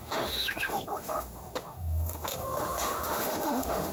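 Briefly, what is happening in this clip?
Brown hens clucking, with several drawn-out calls one after another and scattered sharp clicks.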